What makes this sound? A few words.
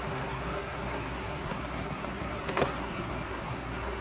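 engine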